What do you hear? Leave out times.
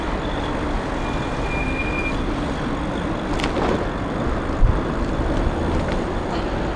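Electric bike motor whining at speed, its pitch rising, falling and rising again with the speed of the ride, over steady wind and road noise. A few sharp knocks break in now and then.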